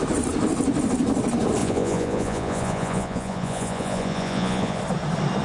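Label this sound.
steam train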